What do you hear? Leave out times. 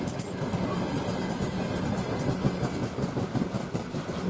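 Long freight train of open gondola wagons rolling past close by: steady rumble of wheels on rail with continuous clickety-clack over the rail joints.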